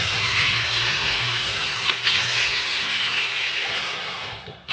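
Corded Black+Decker electric drill running steadily as it bores a hole in a cabinet door. About four and a half seconds in it winds down and stops for a moment, then starts again.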